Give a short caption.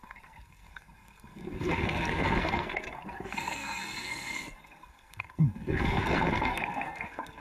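A scuba diver breathing underwater through a regulator.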